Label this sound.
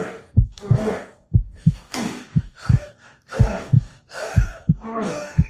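gasping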